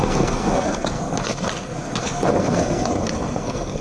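Skateboard wheels rolling over rough concrete: a steady gritty rumble broken by several sharp clicks.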